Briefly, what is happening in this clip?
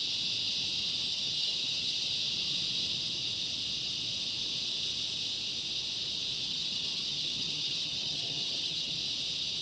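Steady chorus of insects such as crickets, a dense shrill high buzz.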